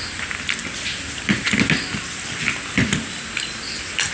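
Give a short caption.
A person eating with their mouth, heard as chewing with irregular wet smacks and clicks.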